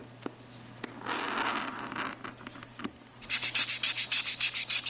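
Sanding sponge rubbed quickly back and forth over a plastic model-kit part, about seven strokes a second, starting about three and a half seconds in. Before that, a scribing tool scrapes and clicks on the plastic. A steady low hum runs underneath.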